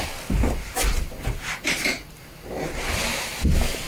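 Footsteps and scattered knocks and clicks of a person moving across a bedroom, with a louder low thump about three and a half seconds in.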